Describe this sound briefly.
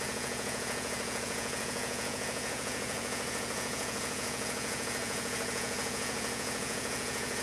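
Band sawmill running steadily, a constant machine drone with a steady hum as a large log is fed to the blade.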